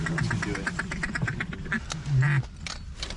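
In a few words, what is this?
duck call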